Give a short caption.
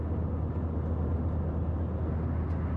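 Airbus A319 cabin noise in flight: a steady deep drone of the engines and airflow.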